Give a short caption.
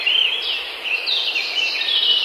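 Many small birds chirping and singing at once.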